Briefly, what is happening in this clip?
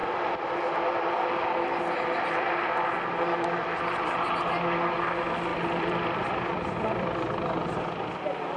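Eurocopter X3 compound helicopter in flight: its main rotor and two side-mounted propellers make a loud, steady drone with whining tones that shift in pitch.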